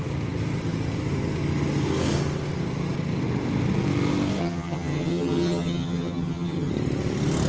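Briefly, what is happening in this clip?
Motorcycle and vehicle engines running steadily in slow road traffic.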